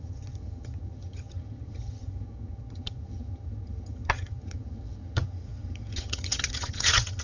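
Trading cards being handled, with a few light clicks and soft knocks. From about five and a half seconds in, a hockey card pack's wrapper crinkles and tears as it is opened.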